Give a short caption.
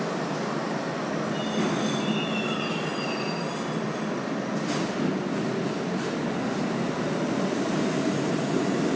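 Subway train running on the tracks.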